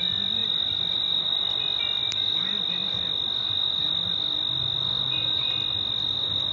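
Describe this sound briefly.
Crickets trilling in one continuous high-pitched tone, with a faint low hum underneath.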